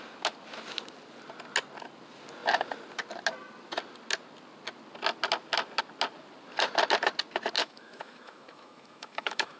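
Irregular clicks and knocks of hard plastic and metal as C batteries are handled and pressed into a toy truck's plastic battery compartment against its spring contact.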